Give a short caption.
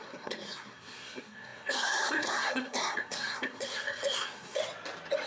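A man coughing and spluttering after spraying aerosol de-icer into his face.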